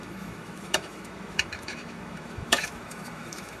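Three light clicks and taps from a car stereo head unit's sheet-metal chassis and plastic parts being handled during reassembly, the third the loudest, over a faint steady low hum.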